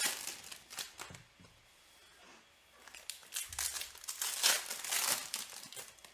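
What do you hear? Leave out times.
Foil trading-card pack wrappers being torn open and crinkled in repeated bursts, one pack after another, with a few soft thumps as the cards are set down on a stack.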